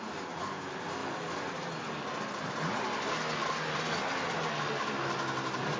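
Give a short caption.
Several racing kart engines running together, idling and being revved.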